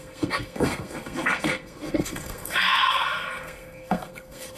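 Small dog whimpering: several short sounds, then a longer one about three seconds in.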